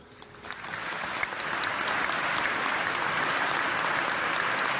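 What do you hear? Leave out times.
Congregation applauding.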